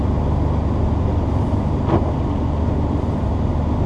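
Steady low drone of a Datsun 810 Maxima's engine and road noise, heard from inside the cabin as the car rolls slowly along. There is a brief short squeak about halfway through.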